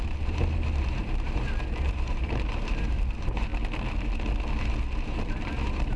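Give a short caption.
Car driving in heavy rain, heard from inside the cabin: a steady low rumble of engine and tyres on the wet road, with rain hitting the car and windscreen.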